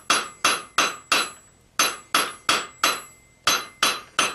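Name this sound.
hammer on anvil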